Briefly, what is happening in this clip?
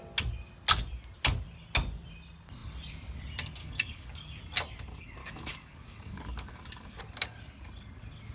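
Hammer striking the handle of a wrench to break loose a driveshaft bolt.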